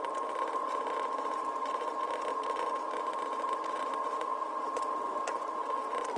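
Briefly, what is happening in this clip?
Mechanical pencil writing on paper: a steady, muffled scratching noise.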